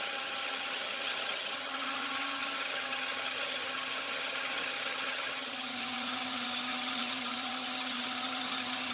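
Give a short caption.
Hand sanding with rapid back-and-forth scraping strokes.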